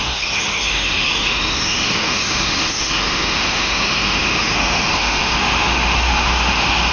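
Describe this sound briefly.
Go-kart heard from onboard while lapping, with tyres squealing on the smooth concrete through the corners over the kart's engine running under throttle.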